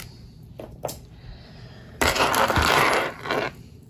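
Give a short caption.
Metal costume jewelry clinking and rattling as it is handled.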